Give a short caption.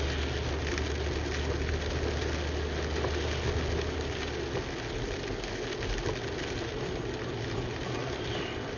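A car driving on a wet road, heard from inside the cabin: a steady low engine drone over tyre and road noise.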